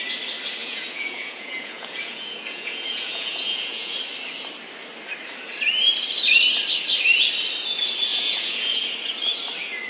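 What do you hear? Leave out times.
Small garden birds chirping and calling: runs of short, rapidly repeated high chirps from several birds at once.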